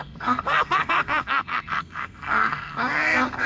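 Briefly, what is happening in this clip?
Geese honking.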